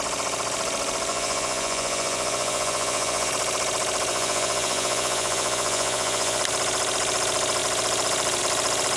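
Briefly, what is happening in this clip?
Bowman-Bryant "BM" valveless model marine steam engine from about 1948, running steadily on steam from a spirit-fired boiler, with an even mechanical beat.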